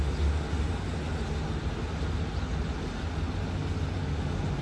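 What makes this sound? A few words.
diesel locomotive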